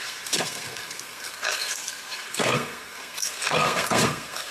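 Hardwood scrap blocks being set into the firebox of a 55-gallon steel drum stove: a handful of separate knocks of wood on wood and steel, the loudest a little past halfway.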